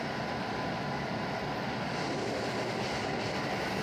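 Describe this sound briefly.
A JR 221-series electric train running at reduced speed, heard from inside the car: steady rumble and rail noise with a thin steady whine.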